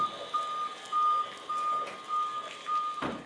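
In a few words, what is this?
reversing alarm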